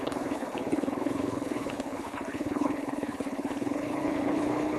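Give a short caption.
Wind and rolling noise picked up by a helmet camera as mountain bikes ride fast in a pack.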